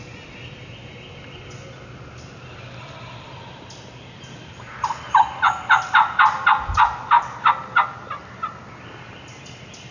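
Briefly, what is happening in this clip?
Wild turkey gobbling repeatedly.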